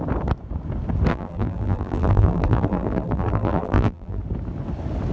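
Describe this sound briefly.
Strong storm wind from a tornadic supercell gusting hard over the microphone.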